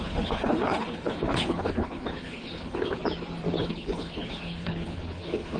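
Mountain bike rolling over a bumpy dirt trail: irregular clattering knocks and rattles from the bike as it jolts over the ground, over a low steady hum.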